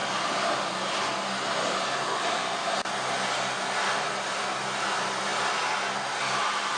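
Power grinder running continuously on metal, a loud, steady hissing whine with a low motor hum underneath, briefly cut off about three seconds in.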